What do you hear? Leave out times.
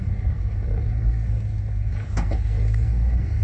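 Inside the cabin of a 1960 Chrysler 300-F, its 413 V8 running at low speed with a steady low rumble.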